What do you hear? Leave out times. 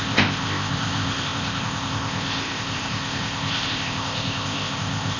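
A fire engine's engine running steadily, a dense noisy din.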